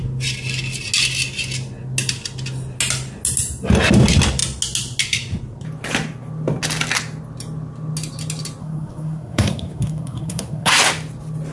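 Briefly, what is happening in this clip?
Small metal clinks, taps and scrapes as screws and tools are handled on the metal casing of a model jet turbine engine being taken apart.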